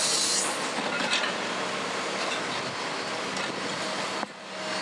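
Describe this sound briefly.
Heavy construction machinery at work: the diesel engines of a hydraulic excavator and tipper trucks running steadily.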